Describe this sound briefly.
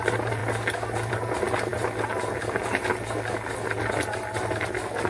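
Water boiling hard in a pot of cassava chunks: a dense, rapid crackle of bursting bubbles, over a steady low hum.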